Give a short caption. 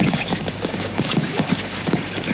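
Hooves of several horses clip-clopping at a walk on a dirt track, the footfalls uneven and overlapping.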